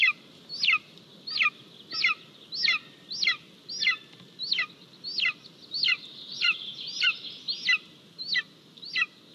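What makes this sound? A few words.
eagle chick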